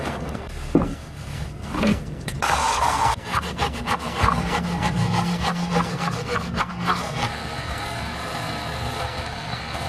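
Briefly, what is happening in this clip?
Hand work on a wooden enclosure being covered in carbon-fibre vinyl wrap: irregular rubbing, scraping and light knocks of parts and tools.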